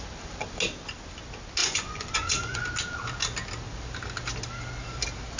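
Sharp metallic clicks and clinks at uneven intervals, the loudest about half a second in and a cluster from about one and a half to three and a half seconds in. They come from a drum brake's hold-down spring, cup and pin being worked into place against the brake shoe and steel backing plate.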